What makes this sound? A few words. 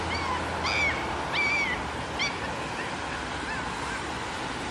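animal call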